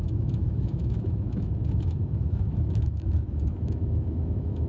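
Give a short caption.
Steady low rumble of a BMW 318i E46's four-cylinder engine and its tyres on the road, heard from inside the cabin while driving at a constant pace.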